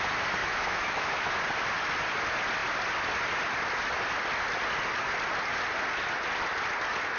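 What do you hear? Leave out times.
Audience applause: a few scattered claps.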